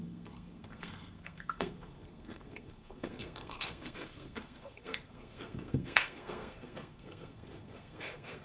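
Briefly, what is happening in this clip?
Dry saltine crackers being bitten and chewed, with scattered, irregular crisp crunches.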